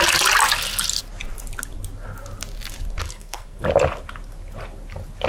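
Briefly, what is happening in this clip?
Close-miked open-mouthed eating of macaroni and cheese by the handful: many small wet clicks, smacks and chewing sounds.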